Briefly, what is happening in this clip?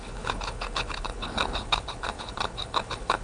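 Abrasive cloth rubbed quickly back and forth by hand over a small plastic-and-metal electrical part, a dry scratching in bouts of rapid strokes with short pauses between them.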